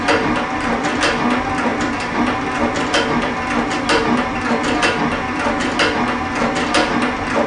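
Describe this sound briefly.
Cowboy CB3200 heavy-duty compound-feed walking-foot sewing machine stitching a thick leather belt: a steady rhythm of clicks from the needle and feed stroke, over the whir of its under-table motor.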